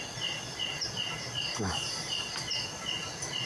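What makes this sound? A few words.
insect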